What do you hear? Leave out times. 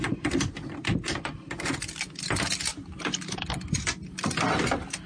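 Irregular clicks, knocks and rattles of a landed redfish being handled in a metal-framed landing net on a boat deck and unhooked with pliers.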